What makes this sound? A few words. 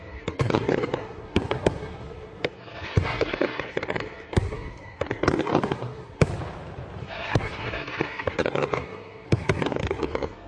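fireworks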